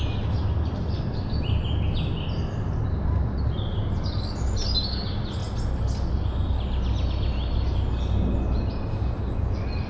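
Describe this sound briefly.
Many birds chirping and singing at once.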